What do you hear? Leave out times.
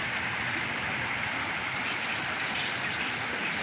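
Steady rushing of floodwater from an overflowing creek running across the ground.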